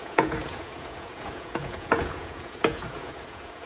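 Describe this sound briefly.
Shrimp and asparagus sizzling steadily in a frying pan.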